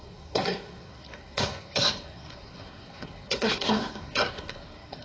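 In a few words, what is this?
spatula and wok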